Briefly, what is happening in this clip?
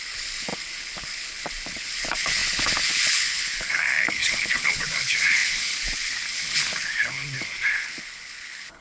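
Wind rushing over the microphone while an Edel Power Atlas paraglider wing is kited, its nylon canopy rustling and snapping with many sharp cracks.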